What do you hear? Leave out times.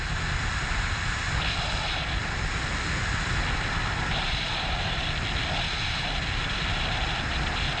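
Roar of a jump plane's engines and wind at the open door, heard on a helmet-camera microphone.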